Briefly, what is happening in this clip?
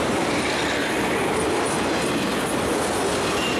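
Loaded continuous-welded-rail train rolling past, its steel wheels clattering on the track with a few faint clicks.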